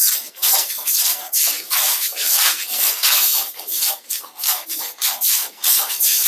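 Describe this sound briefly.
Shovels and a hoe scraping through a gravelly sand-and-cement mortar mix on a concrete slab: repeated rough, gritty scrapes one after another as the mix is turned over by hand.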